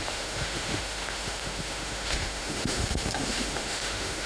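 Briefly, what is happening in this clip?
Onions, green chillies and curry leaves frying in hot oil in a clay pot: a steady crackling sizzle as ginger-garlic paste is stirred in. The wooden spatula scrapes and knocks against the pot.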